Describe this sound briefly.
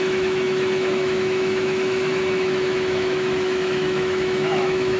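Märklin H0 model steam locomotive running on track: a steady hum with a rapid, fine rhythmic rattle of wheels and running gear.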